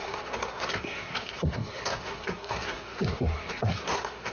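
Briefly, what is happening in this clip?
Footfalls of trainers stepping back and forth between a low paving-slab step and wooden decking during alternating lunges.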